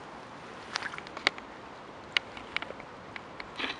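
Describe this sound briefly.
Canada goose dabbling its bill in shallow water.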